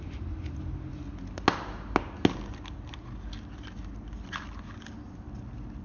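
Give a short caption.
Unboxing handling noise: a paper gift box and a round metal cookie tin being handled, with clear plastic zip bags of cookies crinkling. Scattered sharp clicks and taps run through it.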